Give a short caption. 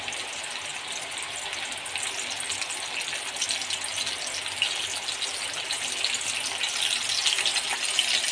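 Oil sizzling and crackling in a wok around tempering seeds and a green chilli, growing steadily louder as the oil heats.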